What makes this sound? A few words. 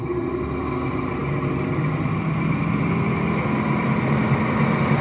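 truck engine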